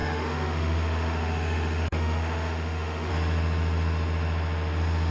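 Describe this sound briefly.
Paramotor engine and propeller running at low throttle.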